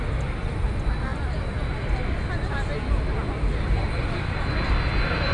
Taipei EXPO Park - First Full Moon Festival
First Full Moon Festival, Walking through the park, Many tourists, Aircraft flying through, Traffic Sound
Binaural recordings, Please turn up the volume a little
Zoom H4n+ Soundman OKM II
Zhongshan District, Taipei City, Taiwan, 16 February 2014